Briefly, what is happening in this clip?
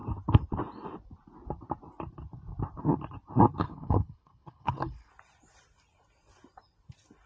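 Handling noise from a camera being moved and set down: irregular low rumbling, partly wind on the microphone.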